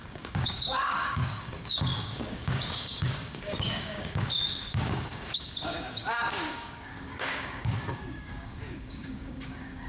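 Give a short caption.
A basketball bouncing again and again on a hard concrete court during a game, in short sharp thuds at an uneven pace, with players' voices calling out between them.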